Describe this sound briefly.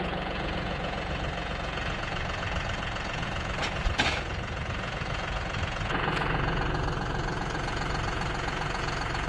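John Deere 5075E tractor's diesel engine running steadily.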